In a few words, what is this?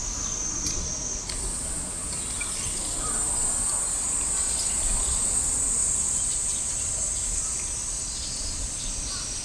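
cicada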